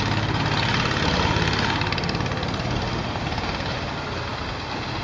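Motorboat engine running with a fast, even knocking beat, easing off after about two seconds.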